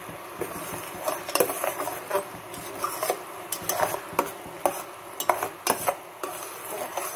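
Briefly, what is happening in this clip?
Metal spoon stirring black sesame seeds bound with palm jaggery syrup in a pan, scraping and clinking against the pan in irregular bursts over a faint steady hiss.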